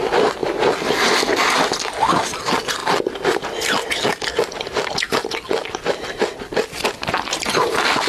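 Close-miked chewing of powdery ice coated in matcha powder: many quick, crackly crunches in rapid succession.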